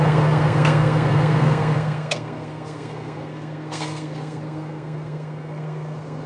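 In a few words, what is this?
hum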